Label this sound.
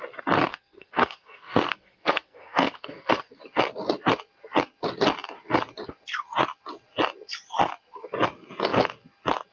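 ice chewing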